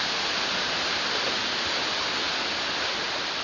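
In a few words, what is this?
stream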